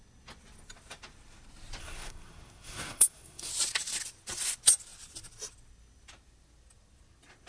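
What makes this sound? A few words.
table saw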